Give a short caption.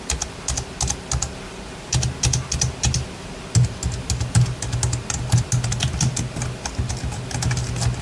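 Typing on a Logitech MX Keys low-profile scissor-switch keyboard: quick, quiet key clicks in two runs.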